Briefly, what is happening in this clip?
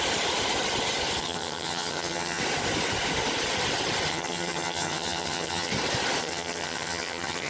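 Lake Michigan surf.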